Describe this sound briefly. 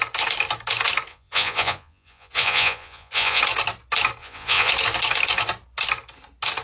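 Manual portable typewriter, a Brother JP-1 sold as the Wedgefield 200, being typed on: runs of rapid typebar strikes in bursts with brief pauses.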